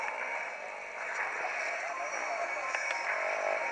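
Indistinct, distant voices that sound thin and muffled, with no clear words.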